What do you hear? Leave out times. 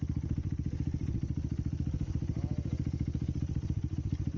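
Small 100cc motorcycle engine idling with a steady, rapid even pulse.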